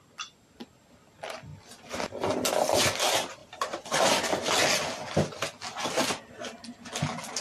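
Cardboard fruit-snack box being pulled open at its top flap, a run of irregular tearing, scraping and rustling bursts starting about one and a half seconds in, loudest around the middle.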